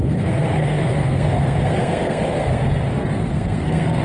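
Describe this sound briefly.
Loud, steady wind rush and rumble of the airflow over a camera microphone in paraglider flight.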